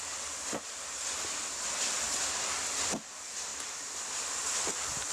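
Loud steady rushing noise with a few faint clicks, dipping briefly about two and a half seconds in.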